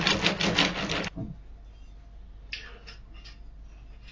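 Clams cooking in a frying pan, a dense crackling sizzle that cuts off suddenly after about a second and a half. Then only a few faint clicks.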